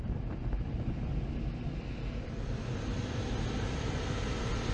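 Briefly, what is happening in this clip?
Automatic car wash air dryer blowers blasting air in through an open car window: a loud, steady rush of air with wind buffeting on the microphone.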